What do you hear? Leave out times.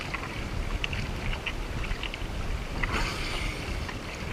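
Choppy seawater sloshing and lapping at a camera held at the water's surface, with a low rumble throughout.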